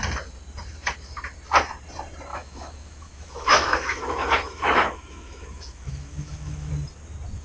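Large paper plan sheets rustling and crinkling as they are handled, loudest about three and a half to four and a half seconds in, with a short low hum about five and a half seconds in.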